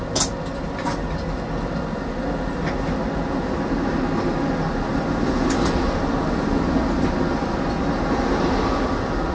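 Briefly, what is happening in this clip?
Tram running along its track, heard from the driver's cab.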